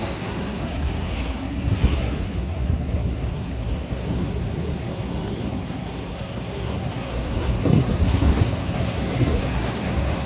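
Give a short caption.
Heavy typhoon surf: waves breaking and white water washing up the shore, a continuous rushing noise. Wind buffets the microphone in gusts.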